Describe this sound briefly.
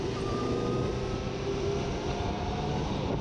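Motorcycle engine running under way at road speed, its note drifting gently up and down with the throttle, under a steady rush of wind noise.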